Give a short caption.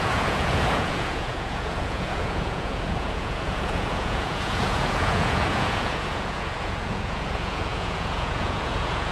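Small ocean waves breaking and washing up a sandy beach.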